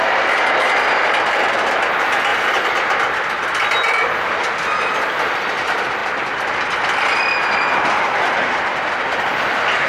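Loaded freight tank cars rolling slowly past on steel wheels: a steady rumble and clatter of wheels over the rail and running gear. About three and a half seconds in there is a short burst of louder metallic clanking with a brief high squeal.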